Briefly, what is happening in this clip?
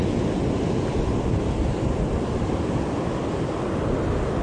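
Ocean surf breaking and washing up a sandy beach: a continuous rushing that swells and eases as the waves come in.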